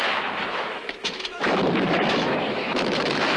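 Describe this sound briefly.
Battle soundtrack of artillery fire and shell explosions: a dense, continuous din of blasts.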